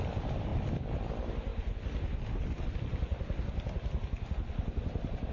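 Strong wind buffeting the microphone in a continuous low rumbling rush, over the sound of a wind-driven grass fire burning beside the road.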